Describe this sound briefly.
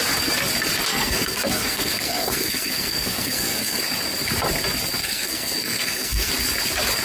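Water trickling steadily.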